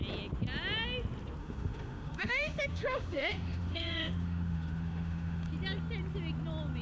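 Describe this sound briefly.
A horse's hooves thudding on grass turf as it canters.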